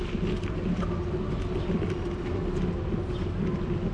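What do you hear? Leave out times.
Steady low rumble of a bicycle rolling over brick paving, picked up by the camera riding on the bike.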